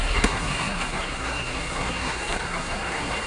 憲明國小, Sanxing Township - Rainy Day
Rainy Day, Thunderstorm, Small village, Traffic Sound, Play basketball, Birdsong, At the roadside
Sony PCM D50+ Soundman OKM II
Yilan County, Taiwan